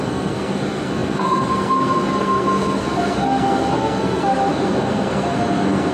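W7 series Shinkansen train standing at the platform with a steady hum. From about one and a half seconds in, a soft run of held tones steps from one pitch to another over the hum.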